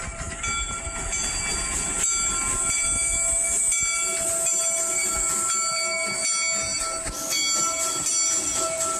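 Replica Union Pacific No. 119, a Rogers-built 4-4-0 steam locomotive, running along the track: a steady, loud mechanical and steam noise with high ringing tones laid over it.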